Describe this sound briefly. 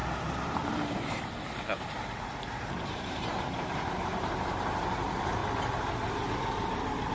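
Heavy trucks driving past close by on a rough road, their diesel engines rumbling steadily.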